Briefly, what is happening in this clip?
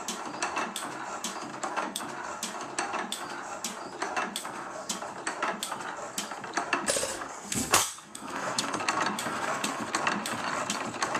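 A 1903 Fairbanks Morse type N hit-and-miss gasoline engine running, with a rapid, even clicking and clatter from its valve gear and moving parts, on its first run after a complete teardown.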